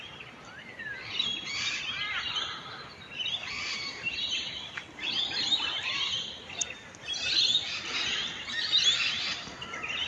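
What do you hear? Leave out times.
A faint chorus of birds chirping and warbling, with many short calls overlapping.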